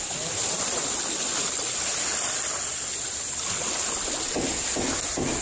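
Sea ambience of gentle waves and wind at the shoreline. From about four and a half seconds in, a regular rhythm of short, soft strokes begins, about two and a half a second, louder than the background.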